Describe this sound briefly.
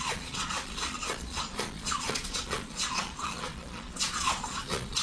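Close-up crunching and chewing of chunks of crumbly frozen ice, a dense stream of small crackles and bites, over a steady low hum.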